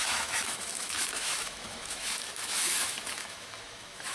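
A blunt knife sawing and scraping at the plastic wrapping of a parcel, the plastic crinkling and rustling in short irregular strokes, with one louder scrape about three seconds in.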